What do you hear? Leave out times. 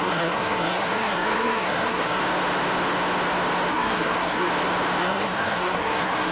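Old Meadows circular sawmill running, its large circular blade spinning on a belt drive: a loud, even drone with a steady hum that does not change.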